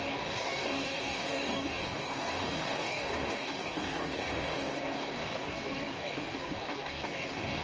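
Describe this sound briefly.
Steel open-top aggregate hopper cars of a freight train rolling past close by: a steady rumble of steel wheels on the rails, with a few steady ringing tones over it and occasional clicks.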